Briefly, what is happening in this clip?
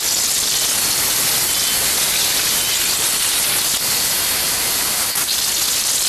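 CNC plasma cutting torch cutting 3 mm steel plate.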